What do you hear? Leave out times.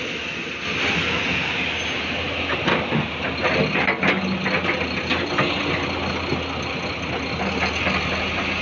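Diesel engines of a tipper truck and a JCB backhoe loader running hard as the backhoe pushes the truck out of deep mud.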